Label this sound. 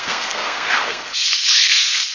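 clothing rustling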